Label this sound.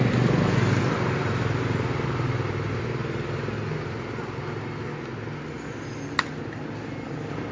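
engine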